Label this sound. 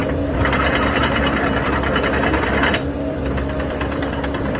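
excavator engine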